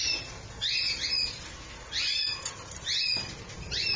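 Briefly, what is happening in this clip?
Arlequim Portuguese canary chirping.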